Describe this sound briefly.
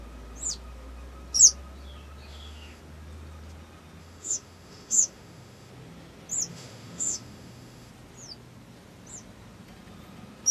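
Male olive-backed sunbird calling.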